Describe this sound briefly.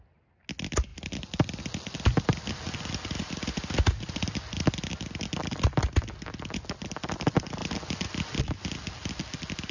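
Firework mortars firing display shells.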